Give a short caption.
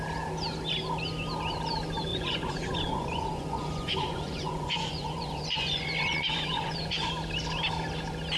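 Wild birds calling and chirping in the bushveld, many short calls overlapping, over a steady low hum.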